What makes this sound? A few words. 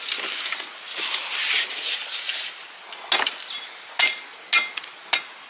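chopping wood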